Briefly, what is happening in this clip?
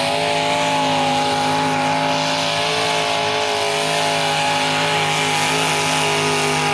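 Mini modified pulling tractors' engines running at high revs under load. The first holds a steady pitch.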